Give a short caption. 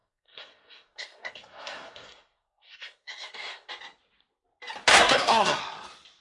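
Scattered handling noises as gloved hands work at a clothes dryer's cabinet and control console.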